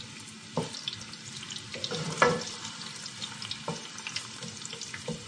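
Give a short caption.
Diced onions frying in palm oil and olive oil in a saucepan, a steady sizzle, with a spatula knocking against the pan several times as they are stirred.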